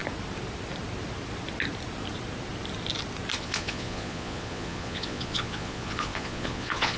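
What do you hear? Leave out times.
A person chewing and eating a chocolate-covered ice cream sundae, with irregular sharp mouth clicks from chewing.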